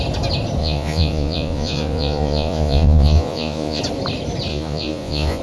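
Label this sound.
chirping animal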